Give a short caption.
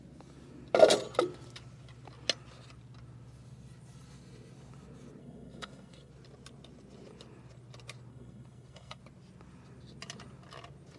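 Tractor air filter elements being handled and fitted into the plastic air box: scattered clicks, rattles and scrapes, with a few sharper knocks.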